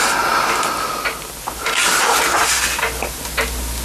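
Pages of a large book being turned by hand: paper rustling at the start and again about two seconds in, with a few light taps of paper.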